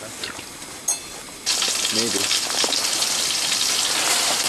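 Canned food sizzling as it lands in a hot pot on a propane camp stove, starting suddenly about one and a half seconds in and going on steadily while it is stirred, after a single metal clink of the can on the pot.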